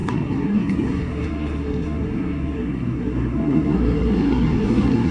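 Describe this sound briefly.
Cardboard toy box being opened by hand: scattered scrapes and light clicks of the flap and card.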